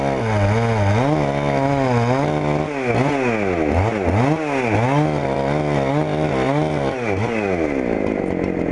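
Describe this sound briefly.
Gas chainsaw engine running continuously, its tone wavering.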